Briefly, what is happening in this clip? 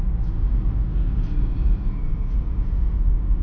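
BMW E46 320d's four-cylinder turbodiesel and tyres heard from inside the cabin while driving: a steady low rumble, with a few faint clicks early and two brief whooshes.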